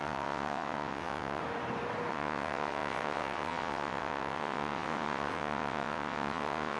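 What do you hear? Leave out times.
Steady outdoor din like distant road traffic, an even wash of noise with faint voices now and then.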